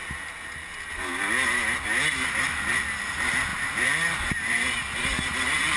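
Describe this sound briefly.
Motocross dirt bike engine revving up and down with throttle and gear changes while ridden along a dirt track, under a steady rush of wind on the microphone.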